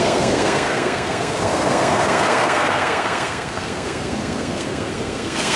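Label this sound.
surf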